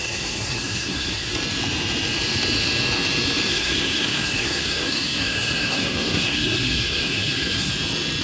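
Model railway diesel locomotive (a DE15 with Russell snowplough) running along the track, its small electric motor and wheels giving a faint, steady whirring hiss with a thin high whine that swells a little about two and a half seconds in.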